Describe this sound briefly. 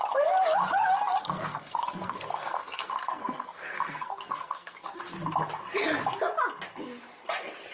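Water running steadily from a water dispenser's tap into a drinking glass, a continuous pouring sound.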